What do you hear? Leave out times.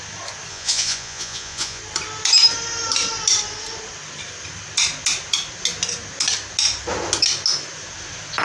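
Spatula clinking and scraping against a glass bowl while scooping and spreading orange glaze.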